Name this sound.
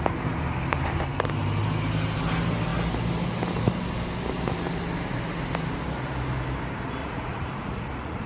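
traffic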